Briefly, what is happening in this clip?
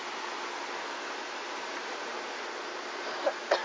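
Steady, even rushing noise like running water or a fan.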